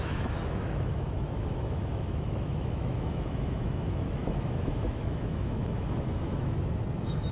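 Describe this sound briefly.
Steady street traffic and road noise heard while riding through city streets, with a strong low rumble.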